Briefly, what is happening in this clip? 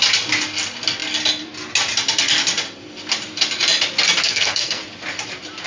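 Marbles rolling and clattering down the plastic tracks of a tall marble run: a dense, irregular rattle of clicks that swells in several louder spells.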